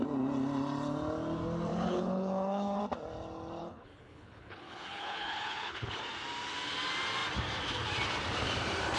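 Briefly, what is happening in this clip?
Rally car engines revving hard through corners, pitch climbing and dropping with throttle lifts and gear changes, as one car after another passes. The sound changes abruptly several times as it switches from one car to the next.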